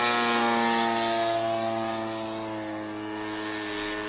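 Radio-controlled model aircraft's engine and propeller running at steady power, its note drifting slowly lower in pitch as it fades.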